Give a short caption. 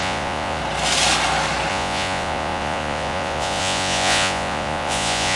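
Diesel engines of construction machinery, a tracked skid steer among them, running steadily.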